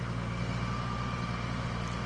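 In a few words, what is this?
tractor engine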